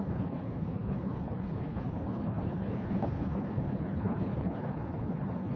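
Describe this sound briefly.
Freight train of oil tank cars rolling steadily past, a continuous rumble of wheels on rail.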